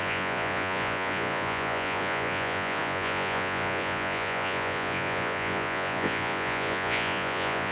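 Heavy rain heard from indoors as a steady, even hiss. A brief click sounds about six seconds in.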